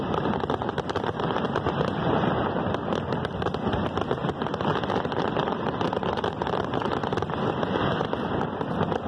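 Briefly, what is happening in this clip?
Fireworks display at full barrage: a dense, unbroken stream of bursting shells and crackling stars, many going off at once.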